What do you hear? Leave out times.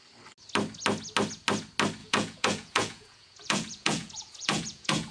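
Hammer striking the wooden planks of a boat hull.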